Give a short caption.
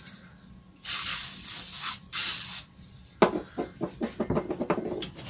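Aerosol superglue activator sprayed in two short hisses.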